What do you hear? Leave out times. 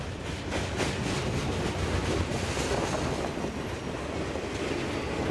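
Freight cars of a CSX mixed freight train rolling past close by: a steady rumble with a rapid clickety-clack of steel wheels on the rails.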